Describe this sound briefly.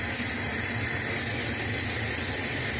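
Gas hob burner running with a steady hiss under a pot of milk tea foaming up at the boil.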